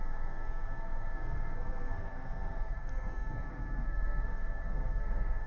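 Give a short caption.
Airbus EC130 helicopter in a steady hover, heard from inside the cockpit: a constant low rotor rumble with several steady whining tones from its Safran Arriel 2 turboshaft engine and drivetrain, unchanging throughout.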